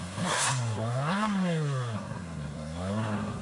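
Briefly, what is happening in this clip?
Supercar exhausts.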